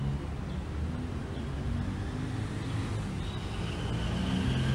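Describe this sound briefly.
Road traffic: a motor vehicle's low rumble growing louder.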